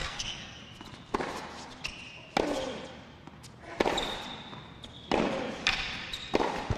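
Tennis rally on a hard court: racket strokes on the ball about every second and a quarter, each hit echoing, with short high shoe squeaks between shots. Crowd applause starts near the end as the point finishes.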